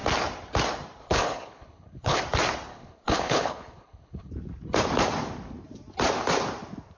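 Handgun shots fired in quick pairs, about a dozen in all, with a second or so between pairs as the shooter moves between targets. Each shot is a sharp crack with a short echo tail.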